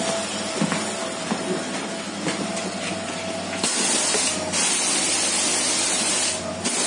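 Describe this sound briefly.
Disinfectant spraying from a hose nozzle inside a bus, a loud steady hiss that stops and restarts several times. A steady hum runs underneath.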